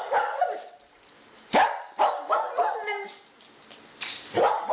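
A dog barking and yapping in three loud bursts, about two seconds apart.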